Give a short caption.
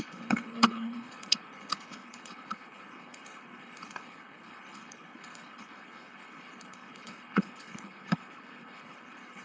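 Computer keyboard keys and mouse buttons clicking as CAD commands are entered.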